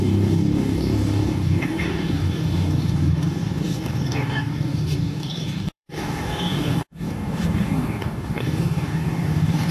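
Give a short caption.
Street traffic: motor vehicles and motorcycles running steadily, with a few short horn toots.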